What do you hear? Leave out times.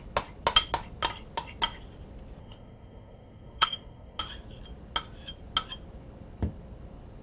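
Metal spoon clinking and scraping against a ceramic bowl and a stainless steel mixing bowl as melted cream cheese is spooned out.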